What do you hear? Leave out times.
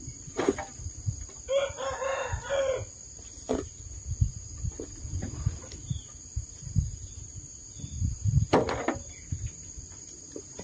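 A shovel scraping into a heap of sheep dung and knocking as it is loaded into a wheelbarrow.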